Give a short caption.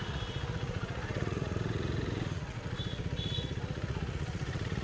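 Motorcycle engine idling and running at low speed with a steady low throb.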